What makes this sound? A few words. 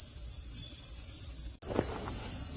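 insects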